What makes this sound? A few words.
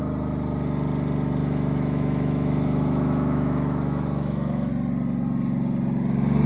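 diesel engine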